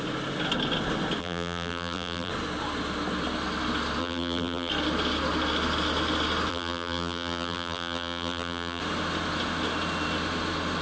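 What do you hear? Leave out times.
Ford Copa Truck race truck's diesel engine heard from inside the cab, running under way.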